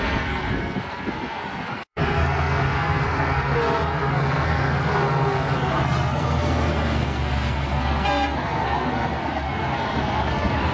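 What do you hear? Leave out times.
Indian Railways express passenger coaches passing at high speed, wheels rumbling and clattering over the rails.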